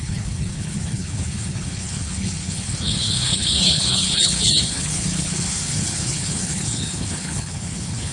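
Steady low wind rumble on the microphone, outdoors among the monkeys. About three seconds in, a shrill high-pitched sound is held for under two seconds.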